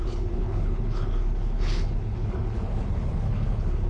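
Peterbilt 389 semi truck's diesel engine running steadily at low revs, heard from inside the cab as the rig starts backing up, with a brief hiss about two seconds in.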